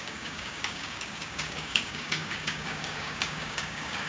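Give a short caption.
A Hornby LB&SCR Terrier OO model steam locomotive runs on sectional track with its train of wagons and boxcars. The small wheels make a steady patter of many tiny clicks over the rail joints, over a faint motor hum.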